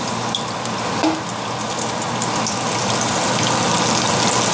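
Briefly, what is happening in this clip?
Flour-coated chicken pieces deep-frying in hot oil in a cast iron pot.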